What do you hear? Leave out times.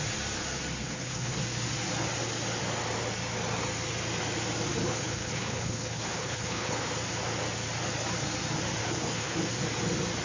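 Pressure washer's small engine running steadily.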